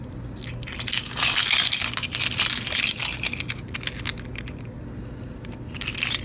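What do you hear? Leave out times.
A bunch of metal keys on a keyring jangling and clinking in about six short bursts as it is handled.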